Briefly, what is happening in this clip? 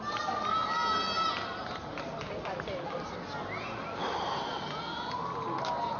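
Spectators' voices: overlapping chatter and a few high-pitched calls.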